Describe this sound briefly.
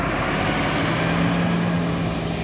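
A motor vehicle's engine going by in city traffic.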